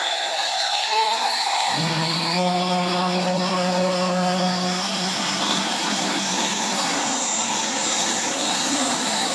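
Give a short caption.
MTT Y2K superbike's Rolls-Royce Allison helicopter turbine starting up with a high whine that climbs quickly in pitch.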